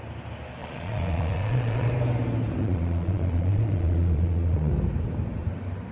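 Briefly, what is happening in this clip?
Engines of classic cars and pickup trucks driving past one after another.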